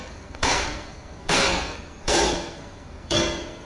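Meat cleaver chopping through a bone-in cut of raw meat on a wooden log chopping block: four heavy strikes about a second apart, each dying away over about half a second.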